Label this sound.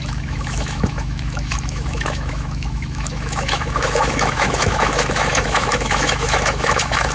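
gold pan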